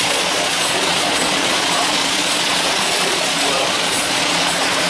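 Steady rush of choppy sea water, with a faint low steady machinery hum underneath.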